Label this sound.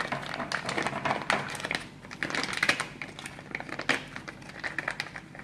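plastic bag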